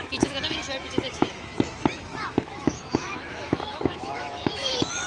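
Fireworks going off in a rapid, irregular string of sharp bangs and pops, about two or three a second, over a talking crowd.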